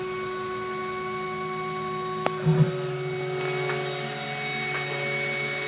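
Home-made CNC router milling a circuit board: a steady hum of several tones from its VFD-driven spindle and stepper motors. A sharp click comes about two seconds in, then a brief bump, and after that the pitch of the tones shifts as the machine changes move.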